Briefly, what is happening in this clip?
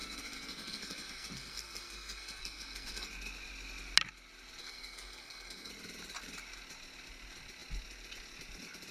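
Enduro dirt bike engine running under load along a rough forest trail, the revs rising and falling with throttle.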